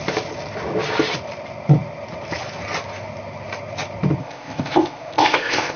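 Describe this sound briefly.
Hands unwrapping a sealed trading-card box: cellophane shrink wrap crinkling and rustling, the cardboard lid coming off, and scattered light knocks of the box and a plastic card holder on the table.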